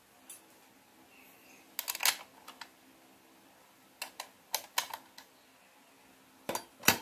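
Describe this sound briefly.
Hand tool turning and tightening the metal mounting bolts on a motorcycle's rear frame.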